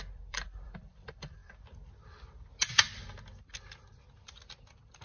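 Click-type torque wrench re-checking a wheel bolt: light ratchet ticks as the handle is worked, then a sharp double click about two and a half seconds in as the wrench releases at its set torque, the sign that the bolt is tight.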